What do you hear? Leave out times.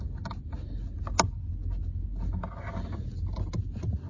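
Hands working behind a car's plastic footwell trim, pulling down the footwell light's wiring: scratching and rubbing of plastic and cable, with a few sharp clicks.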